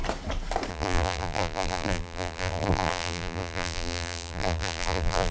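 Plastic bottom cover of an ASUS ROG Strix GL553VE laptop being pressed back on, its edge clips snapping into place in a string of sharp clicks, irregularly spaced at roughly one a second, with handling rustle between them.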